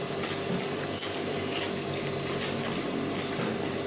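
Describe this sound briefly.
A person eating by hand and chewing: scattered small wet clicks and smacks of the mouth over quiet room tone.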